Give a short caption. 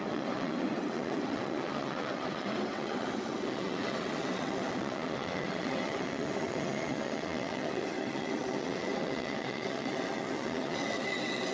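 Freight cars of a manifest train rolling steadily past, a continuous loud rumble of wheels on rail.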